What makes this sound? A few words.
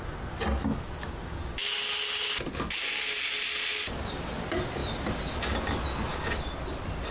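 electric screwdriver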